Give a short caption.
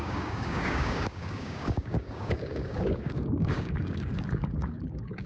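Churning wave-river water splashing and rushing over a camera in a waterproof case at the waterline.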